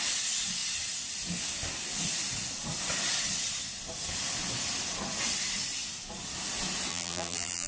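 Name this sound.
steam locomotive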